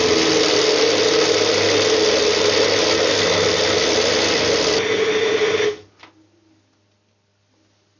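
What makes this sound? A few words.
blender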